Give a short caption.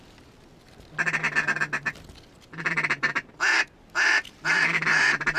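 Goose honking and duck quacking in rapid runs of calls, coming in bursts with short breaks.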